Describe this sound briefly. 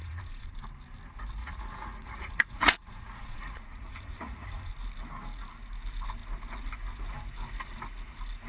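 Suzuki four-wheel drive travelling along a rough sandy bush track: steady engine rumble and body rattle over the bumps.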